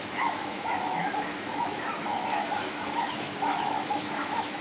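Repeated animal calls in the background: a short call roughly every half second, with faint higher chirps between them.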